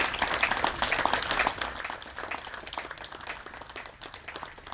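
Audience applauding with many hands clapping. It is loud for about the first two seconds, then thins out and fades.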